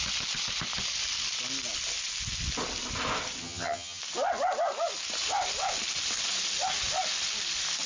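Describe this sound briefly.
Chopped sweet peppers, onion, scallion and saltfish sizzling in hot oil in an aluminium frying pan, stirred with metal tongs that click and scrape against the pan.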